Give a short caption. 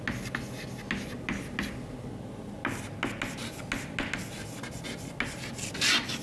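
Chalk writing on a chalkboard: a run of sharp taps and short scrapes as the letters are written.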